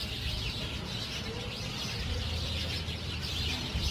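Many small birds chirping together over a steady low hum.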